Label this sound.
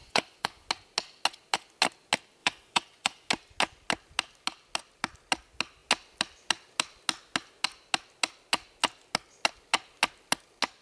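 knife chopping wood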